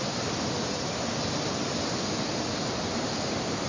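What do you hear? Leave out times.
Steady rushing of a waterfall and the stream below it, a constant roar of water with no break.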